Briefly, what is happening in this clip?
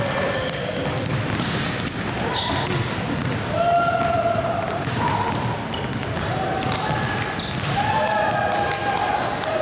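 Many voices chattering in a large gym, with basketballs bouncing on the hardwood court throughout.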